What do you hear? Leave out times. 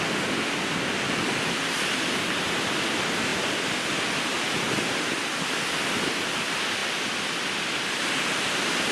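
Ocean surf breaking on a beach: a continuous rushing wash of waves that swells gently a couple of times.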